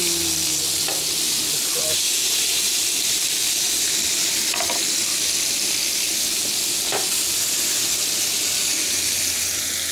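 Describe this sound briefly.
Beef steaks sizzling steadily as they sear on a hot griddle over a propane camp stove.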